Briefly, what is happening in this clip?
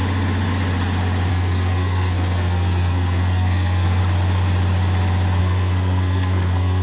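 Komatsu D58E crawler bulldozer's diesel engine running steadily under load as the dozer pushes dirt, a deep, even hum.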